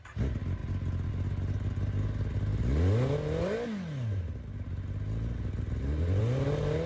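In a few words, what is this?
motorcycle engine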